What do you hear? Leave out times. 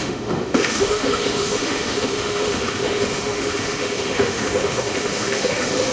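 Refrigerator water dispenser running water into a container, faint and distant.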